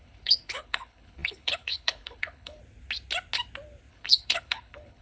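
Pet budgerigar chattering: a quick run of short chirps, clicks and brief warbling notes, the mumbled babble of a talking budgie.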